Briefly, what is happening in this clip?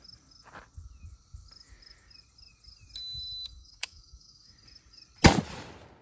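A shot-timer start beep.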